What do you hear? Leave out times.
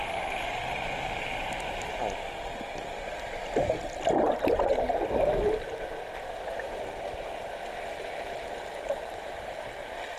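Underwater sound picked up by an action camera: a steady watery hiss.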